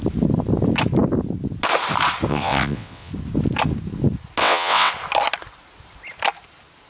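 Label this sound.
airsoft pistol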